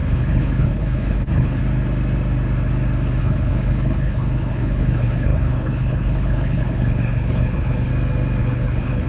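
ATV engine running steadily at a low, even speed while the quad creeps along a grassy trail.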